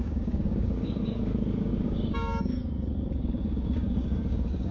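Bajaj Pulsar NS200's single-cylinder engine running steadily through a loud aftermarket exhaust while riding, with a vehicle horn honking briefly about two seconds in.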